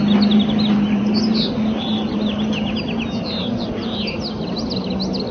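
Electric robot golf trolley's drive motors humming steadily as it rolls along in tracking mode, following the walking golfer, with birds chirping and trilling throughout; everything fades out near the end.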